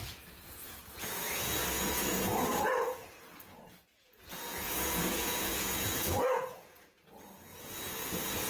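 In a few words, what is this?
vacuum cleaner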